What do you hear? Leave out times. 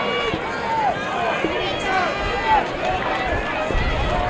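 Stadium crowd noise at a football game: many overlapping voices of fans and players calling out, with a few low rumbles.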